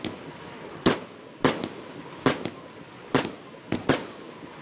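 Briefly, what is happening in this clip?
Royal Fireworks 'Ano's Heaven Four' consumer fireworks cake firing.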